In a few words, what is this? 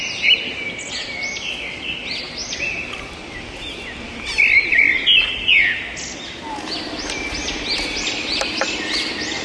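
bird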